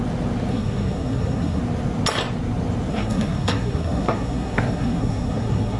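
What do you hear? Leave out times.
A steady low background hum.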